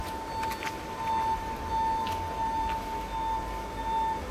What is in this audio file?
Sound effects > Vehicles
alarm in the abandoned city
An explorer walks through an abandoned city while an alarm or signal sounds out of an empty building. The explorer stops and listens to the alarm. After the alarm stops, a bird chirps cautiously over the rising wind. Recorded with an iPhone and enhanced with BandLab. Originally a recording of a garbage truck backing up and then driving away.